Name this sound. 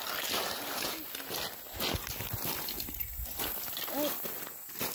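footsteps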